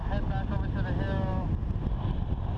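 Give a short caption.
Wind rushing over the camera microphone of a paraglider in flight, a steady loud rumble.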